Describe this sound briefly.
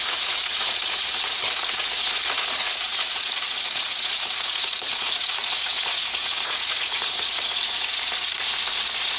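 Pork loin rolls wrapped around long green onion sizzling in hot oil in a frying pan.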